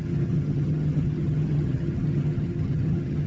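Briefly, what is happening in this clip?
Steady low rumble of engine and airflow noise inside the cabin of a Boeing 777-200ER in flight on approach.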